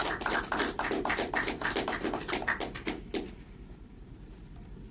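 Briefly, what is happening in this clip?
Small audience applauding.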